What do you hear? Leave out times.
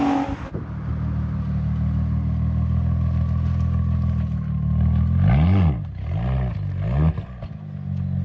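Straight-piped Audi A4 exhaust accelerating down the road, its note rising and falling with the revs.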